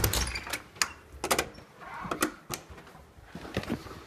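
A door's deadbolt and knob clicking and rattling as they are unlocked and turned, and the door opening: a quick string of sharp clicks and knocks, loudest in the first second, then quieter.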